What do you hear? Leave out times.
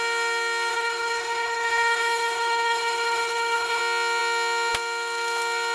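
Vehicle horn stuck on, sounding continuously in one steady, unchanging chord, most likely the horn of the burning truck.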